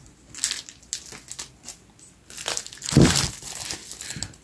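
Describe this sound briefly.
Clear plastic sleeves on manga volumes crinkling and rustling as the books are handled, in faint, scattered rustles.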